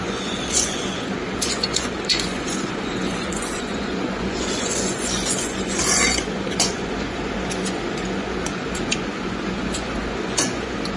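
Eating sounds: a utensil clinking against a dish a handful of times, the loudest clink about one and a half seconds in, and a short slurp of noodles about five and a half seconds in.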